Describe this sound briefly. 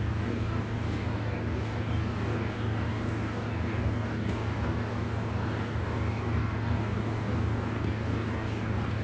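Metal kitchen tongs clinking a few times against a baking tray and a plate while mini croissants are lifted, over a steady hum.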